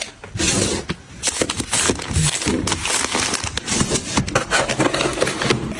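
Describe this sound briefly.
Plastic packaging crinkling and rustling as wrapped items are handled and put away, with many small clicks.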